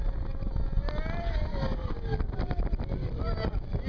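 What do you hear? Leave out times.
Family roller coaster train running along its steel track: a steady rolling rumble with wind on the microphone, and a high whine that wavers slowly up and down.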